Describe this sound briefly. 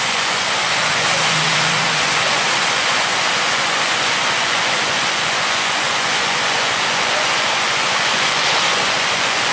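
Sea surf breaking and washing along a beach, a steady, even rushing noise.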